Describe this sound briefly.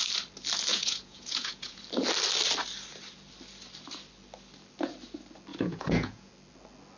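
Wrapping being torn and peeled off a cardboard MacBook Air retail box.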